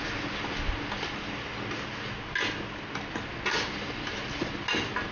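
Wooden spatula stirring pieces of duck in a stainless steel pan, with a few sharp knocks of the spatula against the pan, roughly a second apart.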